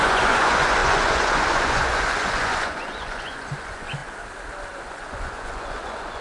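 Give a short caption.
Water rushing over a small rocky cascade in a river, a steady hiss of white water.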